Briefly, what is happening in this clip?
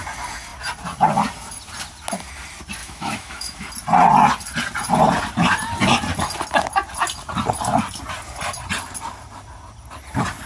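Two dogs play-fighting.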